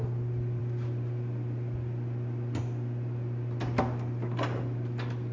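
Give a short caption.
Steady low electrical hum, with a few sharp clicks and knocks scattered over it.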